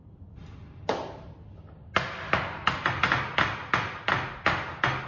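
One sharp knock, then a run of about ten sharp strikes on a hard surface, about three a second, each with a short ringing tail.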